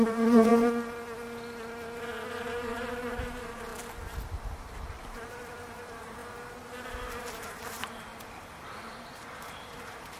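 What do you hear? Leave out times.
Bees buzzing in a flowering palo verde tree.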